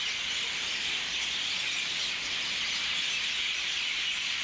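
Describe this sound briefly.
Many birds calling at once from dense palm trees, a steady, high-pitched chattering din that does not let up.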